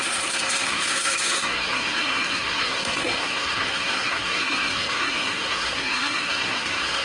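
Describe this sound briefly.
Metal lathe running steadily with a hum.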